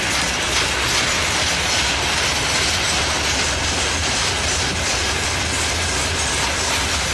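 Covered hopper wagons of a freight train rolling past close by: a steady, loud rumble of wheels on rail, with clickety-clack over the rail joints.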